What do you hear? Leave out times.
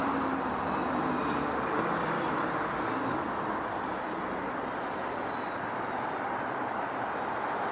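Airbus A350's Rolls-Royce Trent XWB jet engines running at taxi power.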